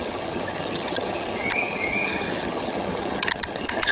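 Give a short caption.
Songbirds calling.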